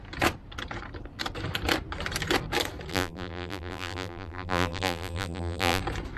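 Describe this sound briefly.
Vinyl advertising sticker being peeled by hand off a car door's paint, the adhesive letting go in dense, irregular crackles and ticks.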